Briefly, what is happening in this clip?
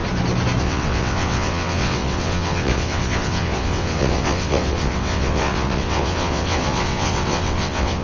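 A drawing tool scraping and rubbing pastel colour onto a painting's surface in long continuous strokes.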